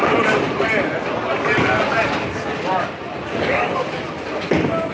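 Busy bowling alley: people talking in the background over steady crowd noise, with two sharp knocks near the end.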